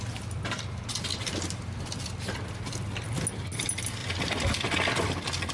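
Light metallic jingling and clicking from the tags on a Boston terrier's collar as it goes down concrete steps, growing busier about halfway through, over a steady low hum.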